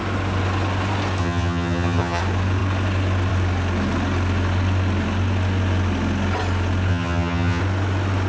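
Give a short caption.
Diesel engines of a Doosan DX55W wheeled excavator and a loaded dump truck running steadily, with a deep hum, while the excavator works.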